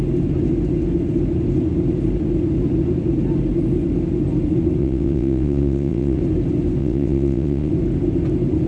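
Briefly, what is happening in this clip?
Steady low rumble inside an airliner's cabin: engine and airflow noise, even and unbroken.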